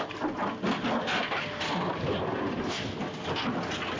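Steel box of a Chevrolet pickup being wrenched and torn from the truck by a scrap handler's grapple: sheet metal creaking, scraping and clanking in rapid, irregular knocks. The box is still held fast to the frame.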